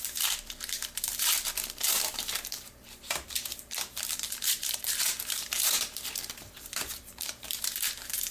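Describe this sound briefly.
Trading card packaging crinkling and tearing as football card boxes and packs are opened by hand: an irregular run of crackles with sharp snaps now and then.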